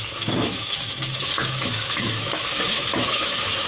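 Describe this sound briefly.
Okra and eggplant pieces sizzling in hot groundnut oil in a clay pot as a spoon stirs them, with a steady hiss and irregular scraping knocks of the spoon against the pot.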